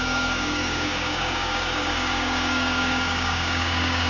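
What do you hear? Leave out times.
Electric orbital polisher running steadily against car paintwork, a continuous motor whir over a low hum, as a medium-cut polish is worked in on a microfiber pad to refine the marks left by the cutting stage.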